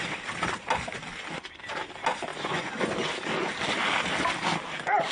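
Split firewood logs knocking together as they are stacked onto a woodpile: four sharp wooden knocks, irregularly spaced, over the softer clatter and rustle of handling the wood.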